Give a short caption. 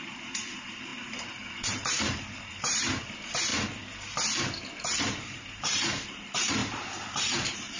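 A machine running through a repeating cycle.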